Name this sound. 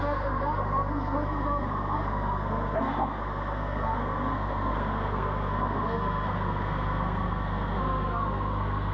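machinery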